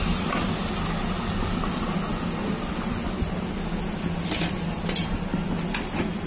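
Hot oil sizzling faintly in a kadhai as deep-fried gujiyas are lifted out with a slotted spoon, with a few sharp clicks, the loudest about five seconds in.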